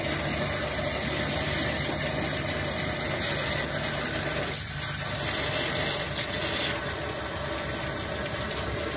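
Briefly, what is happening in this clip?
Water being pumped into a mud-packed truck frame rail, with muddy water gushing out of the frame and splashing onto the ground below as a steady rushing hiss.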